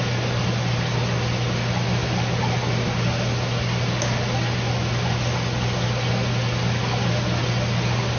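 Steady low mechanical hum, as from a running motor or pump, with one faint sharp tick about halfway through.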